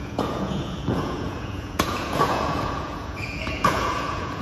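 Badminton rackets striking a shuttlecock in a fast doubles rally: about six sharp hits at uneven intervals, echoing in a large hall.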